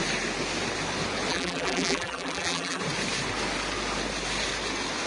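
Fast-flowing muddy floodwater rushing and churning, a steady dense wash of noise.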